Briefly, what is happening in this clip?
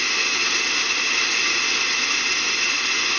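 Hitachi PA2000VH inverter air compressor running steadily: a hiss with a high, steady whine over it. The tank is being charged, just below its top pressure.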